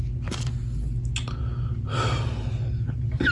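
A soft breath or sigh about one and a half seconds in, then one sharp click about three seconds in, over a low steady hum.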